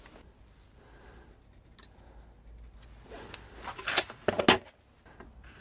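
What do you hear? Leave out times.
Cordless drill boring holes through a steel machete tang: several runs of a steady whine, each rising in pitch as the drill spins up and stopping between holes.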